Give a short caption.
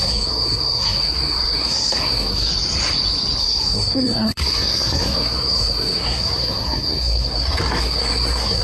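A steady, high-pitched drone of insects. A few short, sharp clicks and knocks come through it.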